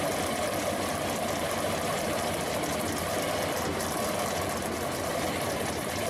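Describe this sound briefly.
Supercharged engine of a 1951 Chevy pickup running steadily.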